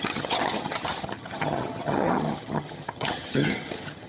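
Paper instruction leaflet being unfolded and handled, rustling with a few sharp crackles.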